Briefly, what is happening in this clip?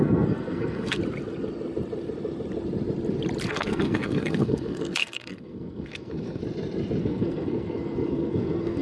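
Snail shells clicking and clacking against one another as handfuls of large freshwater snails are lifted and dropped back into a wicker basket, over water sloshing and a steady low hum.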